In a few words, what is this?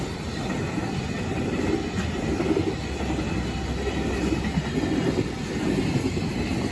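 freight train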